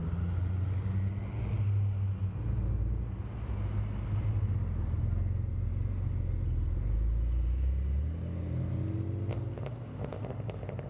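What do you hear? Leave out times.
Car engines on a busy street.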